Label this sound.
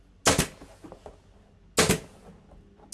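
staple gun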